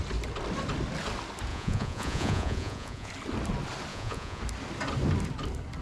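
Wind buffeting the microphone over choppy sea, with waves washing and splashing against the side of the boat in uneven surges.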